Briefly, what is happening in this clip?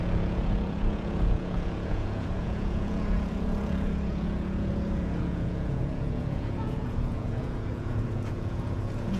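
A motor vehicle's engine runs close by on the street.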